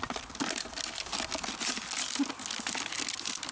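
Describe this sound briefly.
A shot-through plastic water bottle being turned over and squeezed in the hands, its thin plastic crinkling and crackling irregularly.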